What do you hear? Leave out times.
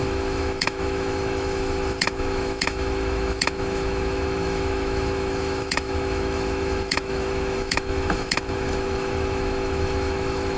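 Computer mouse clicks: about eighteen sharp single clicks at irregular intervals, over a steady low hum.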